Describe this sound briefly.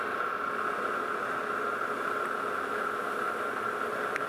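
Metal lathe running steadily with a constant whine from its motor and gearing while turning a plastic disc.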